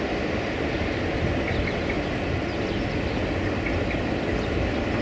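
Steady low rumble of an approaching 060-DA (Electroputere LDE2100) diesel-electric locomotive's Sulzer engine, with a few short bird chirps about one and a half seconds in and again near the end.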